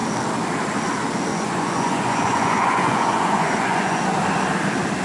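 Crickets chirping, short high pulses repeating about twice a second, over a faint rushing background noise that swells slightly in the middle.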